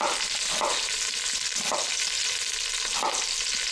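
Chicken thighs sizzling steadily in hot oil as they brown skin side down in an Instant Pot on sauté mode, with four knife strikes on a wooden cutting board as an onion is cut.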